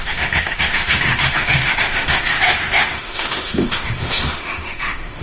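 A dog panting rapidly, out of breath after a bout of play.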